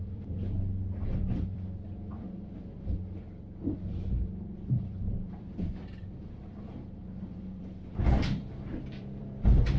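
Boat engine running steadily under way, with the hull and cabin knocking and banging as the small boat pounds through rough, choppy seas; several loud bangs come near the end.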